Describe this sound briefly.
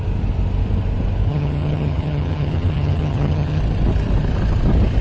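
Auto-rickshaw on the move, heard from inside the open cabin: its small engine running steadily under loud road and wind noise.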